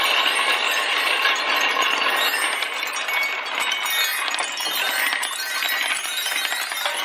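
Many glass marbles clinking and rattling as they spin around a metal funnel bowl, with a ringing tone in the first couple of seconds. Toward the middle and end, a marble rolls down the metal bars of a toy xylophone in the marble run.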